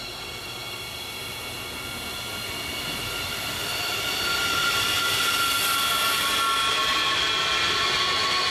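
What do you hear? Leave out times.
Double-deck electric multiple unit passing close by: rolling wheels on the rails under a set of high whining tones that slowly drop in pitch.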